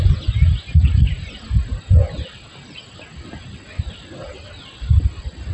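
Dull scrapes and thumps of red soil being dug out by hand from a bamboo rat burrow, mostly in the first second and again about five seconds in. Small birds chirp faintly throughout.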